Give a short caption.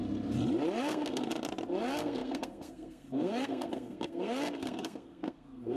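Lamborghini Huracán LP610-4's naturally aspirated V10 being free-revved through an Fi Exhaust valvetronic catback exhaust.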